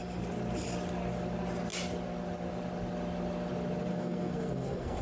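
A steady mechanical hum from a small appliance motor, with one sharp click about two seconds in; the hum stops near the end as a loud rattle of salt pouring into a stainless steel bowl begins.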